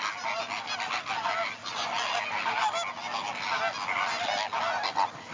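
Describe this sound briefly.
A large flock of greater flamingos calling together in a dense, continuous goose-like honking and gabbling chorus.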